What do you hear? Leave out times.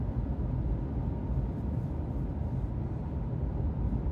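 Steady low road and tyre noise with engine hum, heard inside a car's cabin while cruising on a highway.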